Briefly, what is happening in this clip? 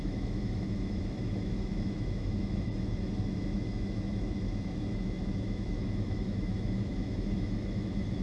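Inside the cabin of a Boeing 757-200, its Rolls-Royce RB211 engines run at idle while the airliner holds before takeoff. They make a steady low rumble with a constant high whine over it.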